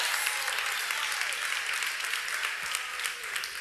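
Congregation applauding steadily, with a few voices calling out that fade in the first half second.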